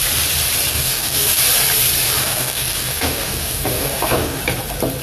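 Onions and ginger-garlic paste frying in oil in a pan, sizzling steadily after a splash of water, while a spatula stirs the masala, knocking and scraping against the pan several times in the second half.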